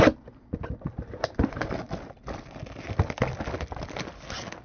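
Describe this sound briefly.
Trading-card box and foil card packs being handled and torn open: several bursts of tearing and crinkling.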